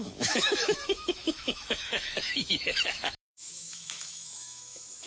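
Rapid, breathy laugh-like huffs, several a second, each a short note falling in pitch; they cut off suddenly about three seconds in, leaving quiet room sound with a few faint clicks.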